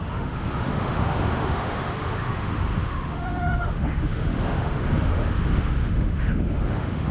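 Waves washing onto a sandy beach in a steady wash of surf, with wind rumbling on the microphone.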